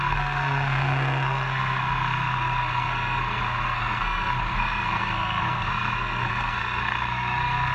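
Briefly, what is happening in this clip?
Motorcycle engine running at steady road speed, its note rising and falling a few times, under heavy wind and tyre noise.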